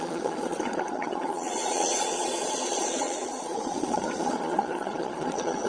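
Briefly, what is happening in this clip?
Scuba diver breathing through a regulator underwater.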